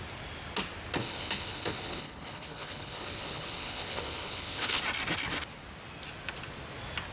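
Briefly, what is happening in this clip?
Insects droning steadily in the woods.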